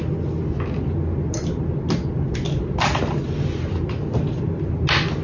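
Objects being picked up and moved about while searching for a small kitchen grater: several short clicks and knocks, the sharpest about four and a half seconds in, over a steady low hum.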